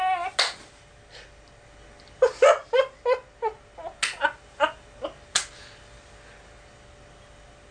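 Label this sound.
voice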